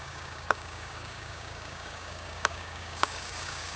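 Distant narrow-gauge ZDM4A diesel locomotive engine running, a faint steady low hum. Three short sharp clicks cut through it, the last two about half a second apart near the end.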